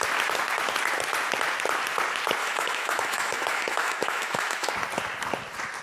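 Applause from a seated audience and panel, many hands clapping irregularly, thinning out and dying away over the last two seconds.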